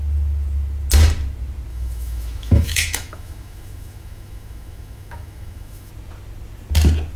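Spring-loaded desoldering pump at a motherboard solder joint: a loud, sharp snap about a second in, a quick pair of clacks a little after three seconds, and another snap near the end.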